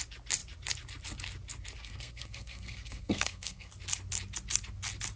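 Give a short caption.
Two guinea pigs chewing crisp celery stalks and leaves: quiet, rapid crunching and tearing bites, with a few sharper snaps.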